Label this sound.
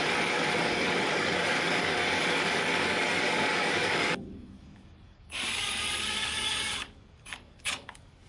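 gas torch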